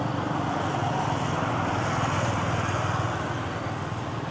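A motor vehicle's engine passing by. The rumble swells about a second in and fades toward the end.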